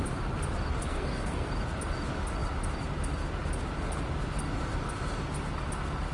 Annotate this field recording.
Walk over night on the trace of Walter Benjamin: start at Port Bou City Library at 11:54 of Wednedsay September 27 2017; up to Memorial Walter Benjamin of Dani Karavan, enter the staircases of the Memorial, stop sited on external iron cube of Memorial, in front of sea and cemetery, back to village.